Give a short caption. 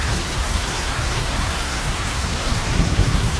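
Heavy, steady rain with deep rolling thunder rumbling underneath.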